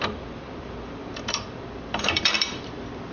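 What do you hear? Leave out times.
Scattered metallic clinks and knocks as steel suspension parts and bolts are handled and fitted at a hot rod's front axle.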